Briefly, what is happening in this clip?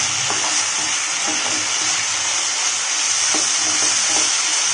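Cubed potatoes sizzling steadily in hot oil in a kadai as a spatula stirs and turns them, with a few light scrapes and taps of the spatula against the pan; the potatoes are being sautéed with the spices.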